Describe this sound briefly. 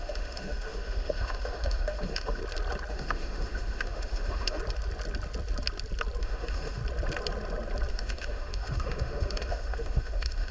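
Underwater ambience over a coral reef: a steady muffled low rumble of water with many scattered small clicks and crackles.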